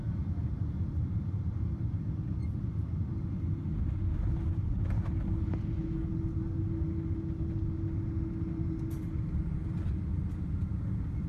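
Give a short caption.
Steady rumble of engine and airflow noise inside the passenger cabin of a Boeing 777-200 airliner on approach.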